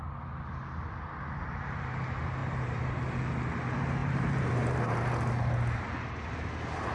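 A vehicle passing by, its noise building to a peak about four and a half seconds in, the low hum dropping slightly in pitch as it goes by, then easing off.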